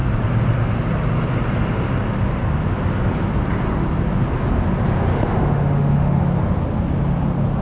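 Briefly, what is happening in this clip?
Steady motor-vehicle rumble with a low engine drone that comes and goes.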